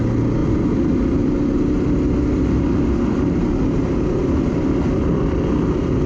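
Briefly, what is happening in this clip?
Zongshen RX3's 250 cc single-cylinder engine running at low road speed.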